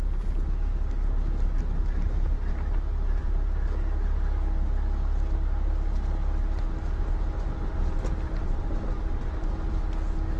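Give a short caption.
Jeep Cherokee Trailhawk heard from inside the cab, driving over a rough gravel and rock dirt road: a steady deep rumble of engine and tyres with a constant hum, and scattered clicks and knocks from the rough surface.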